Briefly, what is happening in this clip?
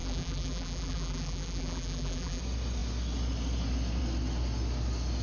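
Heavy site machinery running steadily.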